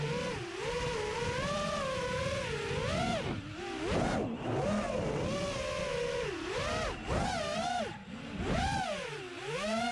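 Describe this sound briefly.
Racing quadcopter's four iFlight Xing 2207 2450kv brushless motors and 5-inch props whining, recorded onboard.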